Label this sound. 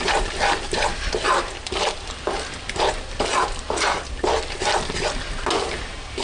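spatula stirring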